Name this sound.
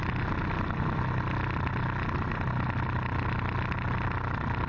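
model airplane engine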